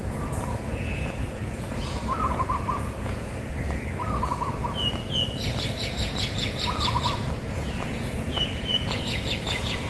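Birds calling over a low, steady background rumble: a short wavering call repeated four times, a couple of seconds apart, and in the second half two bursts of rapid high chirping, each led by a few short single chirps.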